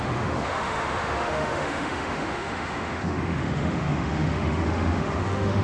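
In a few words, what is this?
ambient noise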